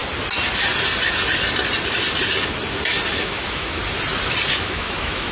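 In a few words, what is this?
sizzling pan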